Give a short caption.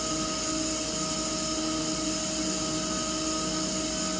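Almig Variable 55 variable-speed oil-injected air compressor running steadily on load, a constant rushing noise with a steady whine of several pitches over it.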